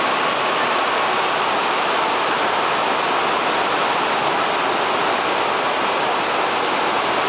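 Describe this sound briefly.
Drying blowers of a tepo-auto TP901 tunnel car wash running: a steady rushing of air.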